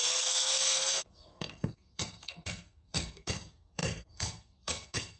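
Angle grinder with a stone cutting disc running through concrete for about two seconds, with a steady whine that rises slightly. It stops suddenly and is followed by a steady run of club hammer blows on a bolster chisel, a little over two a second, chipping out the cut groove.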